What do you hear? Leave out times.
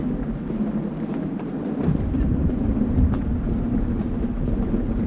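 City street noise: a steady low traffic hum.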